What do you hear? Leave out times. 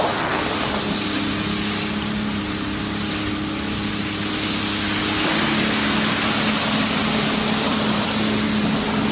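Jet ski engine running at speed, a steady drone, with rushing wind and water spray over it.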